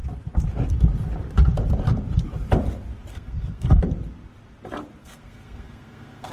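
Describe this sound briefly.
Rumbling handling noise.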